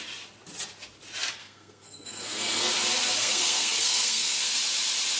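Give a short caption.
A belt grinder sharpening a steel knife blade. It opens with a steady drone.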